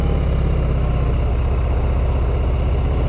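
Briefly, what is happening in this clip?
Harley-Davidson V-twin engine running steadily as the motorcycle is ridden.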